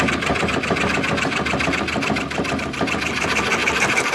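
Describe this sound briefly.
Antique foot-pedal scroll saw by Joubert Tiersot running at speed: a fast, even clatter from its cast-iron crank, connecting rod and spring-guided blade going up and down while the blade cuts thin wood.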